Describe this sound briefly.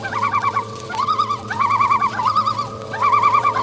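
Bird-like warbling calls.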